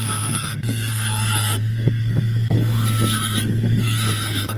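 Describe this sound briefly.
Q&S PT-250 bench grinder running with a steady hum.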